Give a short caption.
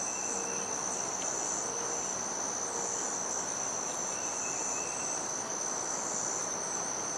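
Crickets trilling in a steady outdoor insect chorus.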